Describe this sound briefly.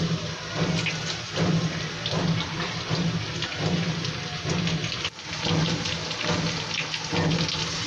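Hilsa fish pieces frying in hot mustard oil in a wok: a steady sizzle crackling with many small pops.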